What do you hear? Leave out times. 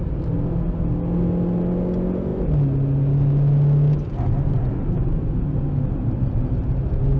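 Renault Clio RS 1.6-litre turbo four-cylinder engine under hard acceleration on a race circuit, heard from inside the cabin. The revs climb and drop back several times as it shifts gear, over steady road and wind noise.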